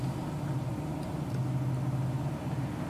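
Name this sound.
car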